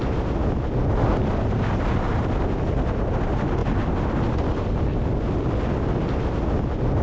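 Very strong wind gusts blowing hard across the microphone: a loud, steady rush of wind noise.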